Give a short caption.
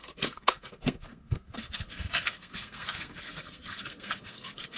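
A bowl of wet fish cake mixture (cooked fish, breadcrumbs, mayonnaise and egg) being stirred and mashed. A few sharp knocks come first.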